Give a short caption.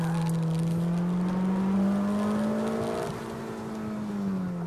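2007 Honda Civic Si's 2.0-litre four-cylinder engine pulling hard at full throttle, its pitch rising toward the redline.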